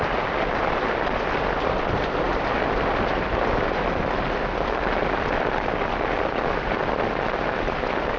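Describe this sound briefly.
Torrential rain falling steadily on wet road and pavement: a dense, unbroken hiss of drops at an even level.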